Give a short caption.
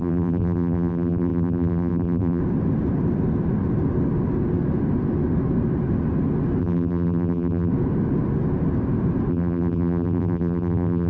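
Steady cabin noise inside a Boeing 737 MAX 8 in flight: a constant low rush of airflow and the drone of its CFM LEAP-1B turbofan engines, with a faint steady hum above it.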